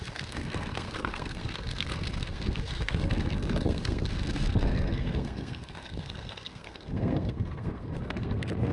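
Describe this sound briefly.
Wind buffeting the built-in microphone of a DJI Osmo Action 4 action camera on a moving bicycle, a low rumble that swells and drops in gusts, over a steady crackle of bicycle tyres rolling on gravel.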